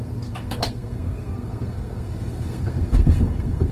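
Young kittens mewing faintly in a few thin, wavering cries, with rustling of quilted bedding and a couple of soft clicks as they crawl about.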